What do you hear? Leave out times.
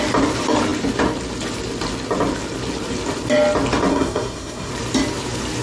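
White plastic spatula stirring mutton curry in a metal cooking pot, with irregular scrapes and knocks against the pot over a steady sizzle of the simmering curry.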